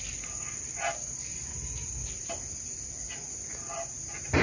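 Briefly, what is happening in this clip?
Crickets chirring steadily in a high, unbroken band.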